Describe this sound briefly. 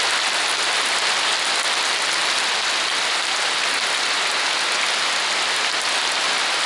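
Steady rain falling on wet pavement and shallow puddles: an even hiss of many drops, with the small ticks of single splashes over it.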